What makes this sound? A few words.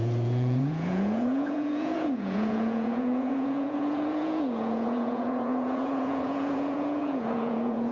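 sports car engine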